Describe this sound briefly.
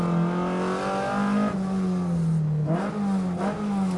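A Toyota AE86's 2-litre 3S-GE four-cylinder engine at hard track driving, heard from inside the cabin. The revs climb repeatedly toward about 7,000 rpm and fall away for braking and corners.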